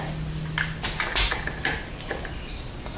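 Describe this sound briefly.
Light metallic clicks and clinks, about eight spread out, as a folding hex-key set and an adjustable wrench work the screws of a 1950 LeBlond Regal lathe's taper attachment during disassembly.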